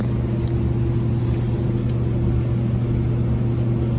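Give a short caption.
Steady low machine hum at an even level.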